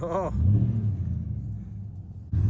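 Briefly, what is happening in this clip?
Pickup truck's gasoline engine revving hard.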